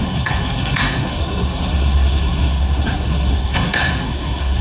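A 5 mm Allen key clicking against metal screw heads as the screws on the face of a grinder attachment are tightened. There are about six short, sharp clicks spaced irregularly, the loudest about a second in and just before four seconds, over a low steady hum.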